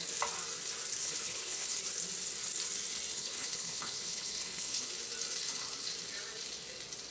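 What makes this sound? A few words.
frying butter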